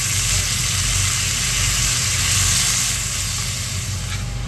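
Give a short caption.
Pork rib pieces sizzling as they sear in a stainless steel pan.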